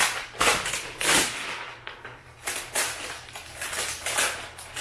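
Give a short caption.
Packaging of a new tablet crinkling and crackling in quick irregular bursts as it is pulled open by hand.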